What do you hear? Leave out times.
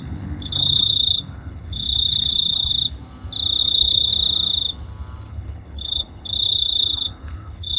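Insects chirring in loud bursts of varying length, each a high, even buzz, over a steadier, fainter high hiss.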